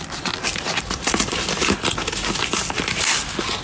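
Corrugated cardboard box being torn open by hand: irregular ripping and crackling with sharp snaps, the strongest about two seconds in and again near the end.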